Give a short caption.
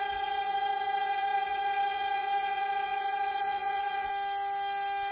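Returner R3 2206 2300 kV brushless motor spinning a 3D-printed folding propeller at a steady high speed. The result is one steady high-pitched whine with several overtones, holding the same pitch throughout.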